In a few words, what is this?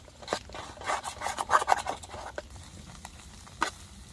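stirring utensil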